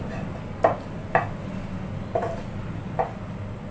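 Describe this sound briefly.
Wooden spatula stirring chicken pieces in a non-stick frying pan, knocking and scraping against the pan in irregular clicks.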